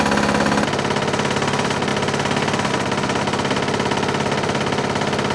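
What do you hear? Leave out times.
Small single-cylinder lawnmower engine running steadily on WD-40 fuel, a rapid even firing note; its tone shifts abruptly a few times.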